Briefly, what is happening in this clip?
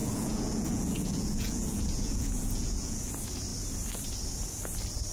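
A steady, high insect chorus chirring throughout, with faint footsteps and a low rumble beneath it.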